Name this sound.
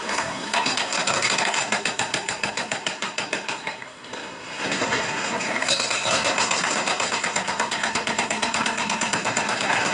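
hydraulic breaker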